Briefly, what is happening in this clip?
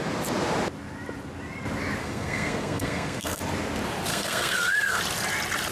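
Water sloshing and trickling as fish heads are washed by hand in a steel basin.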